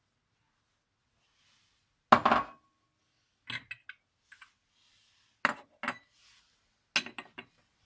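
Glass and stainless-steel cookware clinking and knocking in a few short clusters, the loudest about two and a half seconds in, as a small glass of olive oil is picked up and poured into a saucepan.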